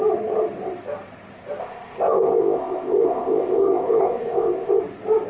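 A dog whining in long, wavering cries, in two stretches with a short break about one and a half seconds in.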